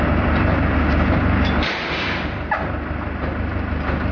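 Tractor engine running steadily. About halfway through, the low rumble drops away with a brief hiss, followed by a single sharp knock.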